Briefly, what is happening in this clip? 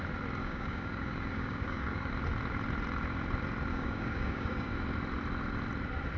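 Harley-Davidson Street 500's V-twin engine running at a steady cruise, heard from a helmet chin-mounted camera. The engine note holds even, with no throttle changes.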